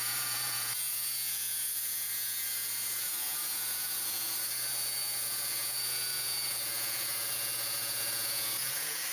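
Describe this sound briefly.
Angle grinder on a chop-saw stand starting up and cutting through square steel tube with an abrasive cut-off disc, a steady high grinding hiss over the motor's whine.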